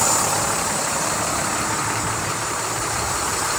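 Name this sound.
bus engine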